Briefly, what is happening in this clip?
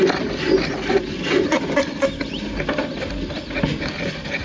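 Naked mole-rats scrabbling and shuffling over wood-shaving bedding and plastic close by: a continuous run of small scratches and taps with occasional sharper clicks.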